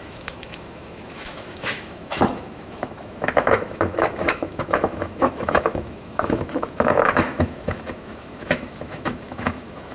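Light clicks, taps and scrapes of a plastic underbody shield being pushed into place against the truck's underside while its bolts are started by hand, irregular and busiest in the middle.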